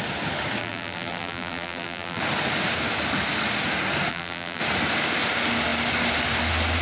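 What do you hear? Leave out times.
Model railway train running past: a steady rushing noise of wheels on the track and motor hum, growing slightly louder.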